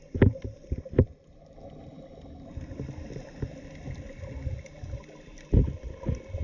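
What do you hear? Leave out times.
Muffled underwater sound of a GoPro Hero 6 held underwater while snorkeling.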